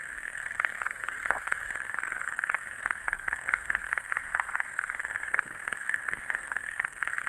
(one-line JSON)
{"title": "Utena, Lithuania, lake underwater", "date": "2018-07-22 18:30:00", "description": "underwater listening in city's lake", "latitude": "55.51", "longitude": "25.60", "altitude": "105", "timezone": "Europe/Vilnius"}